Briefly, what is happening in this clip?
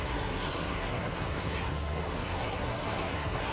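Airbus A380 airliner's four turbofan engines on landing approach: a steady jet rumble with a faint, even whine running through it.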